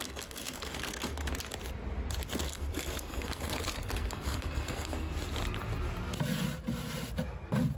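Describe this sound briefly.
Plastic bags and grocery packaging crinkling and rustling as they are handled, with scattered light knocks.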